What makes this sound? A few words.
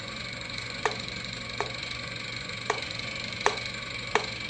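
bottle tapping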